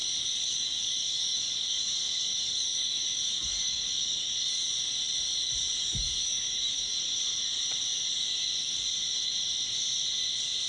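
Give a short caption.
Dense, steady chorus of cicadas and crickets in tropical forest: a continuous high shrill with a thinner, higher buzz above it and a faint steady whistle-like tone below.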